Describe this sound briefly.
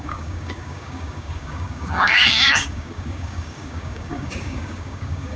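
Cat meowing.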